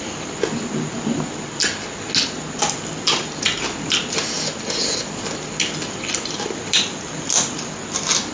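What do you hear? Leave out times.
Close-up eating sounds.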